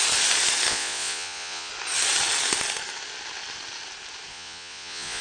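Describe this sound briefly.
Sliced banana heart frying in a pan of sautéed chili sambal, sizzling in loud surges as it is stirred and turned.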